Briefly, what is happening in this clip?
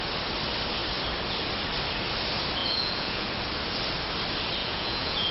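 Woodland ambience.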